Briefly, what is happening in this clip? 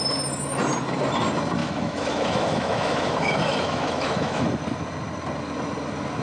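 Side-loader recycling truck working the kerb: its diesel engine runs as the hydraulic arm lifts and tips a wheelie bin, with a few loud, sharp air-brake hisses as the truck stops and moves off.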